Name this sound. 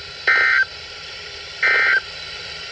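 weather radio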